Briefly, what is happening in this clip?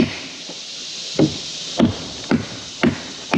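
Hand tool chopping into the wood of a fallen tree's limb: sharp chopping strikes, two.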